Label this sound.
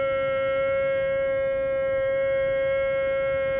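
singing voice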